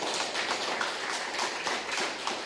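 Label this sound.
applause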